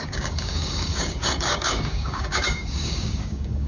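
A steel scribe scratching along the inside edge of an intake gasket into the port of a cast-iron Ford E7 cylinder head, marking the port outline: a series of short, faint scraping strokes.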